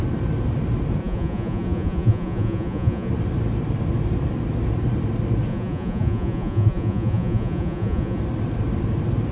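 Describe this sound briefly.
Steady airliner cabin rumble inside an Airbus A350, the low drone of engines and airflow heard from the seat, on approach to landing.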